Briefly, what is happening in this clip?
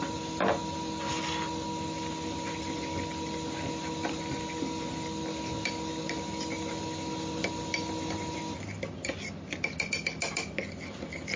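A metal spoon stirring oil and spices in a ceramic bowl, clinking against the bowl.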